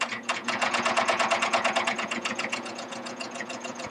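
Serger set up for coverstitch, running with a belt loop binder attachment: a fast, even run of needle-stroke clicks that picks up about half a second in, then slows and grows quieter over the last couple of seconds.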